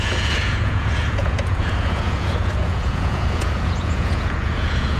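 Truck engine idling steadily with a low rumble, with a few faint clicks over it.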